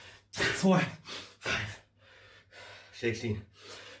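A man breathing hard and gasping out loud from the effort of six-count burpees: three loud voiced gasps roughly a second apart, with a quieter stretch of breathy panting between the second and third.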